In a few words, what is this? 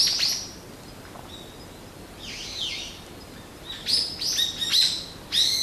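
bird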